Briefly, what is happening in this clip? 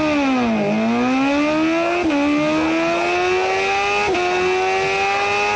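Vehicle engine accelerating.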